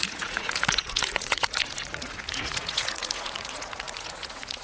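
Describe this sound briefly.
Footsteps crunching on loose gravel: an uneven run of crunches and small clicks.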